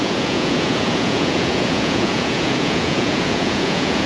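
Water pouring down a tiered stone waterfall into a pool: a steady, even rush of falling water.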